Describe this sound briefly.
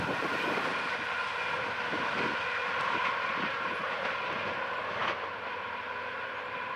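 Amtrak Downeaster passenger train, a GE Genesis diesel locomotive and its coaches, passing close by at speed, with the wheels clattering over the rail. Its horn chord sounds over much of the pass.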